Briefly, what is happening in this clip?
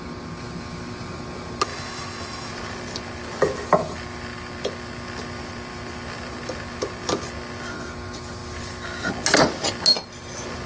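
Hand tools and a wooden gunstock blank being handled at a bench vise.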